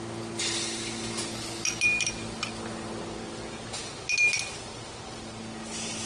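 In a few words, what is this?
spoon and mug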